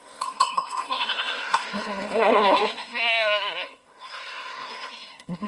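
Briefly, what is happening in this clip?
Goats bleating.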